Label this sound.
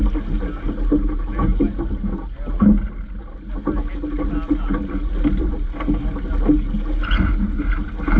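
sailboat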